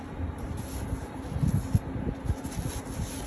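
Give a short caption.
Hands handling a Babyzen YOYO 2 stroller's fabric seat pad and straps against its frame: irregular soft knocks and rustling.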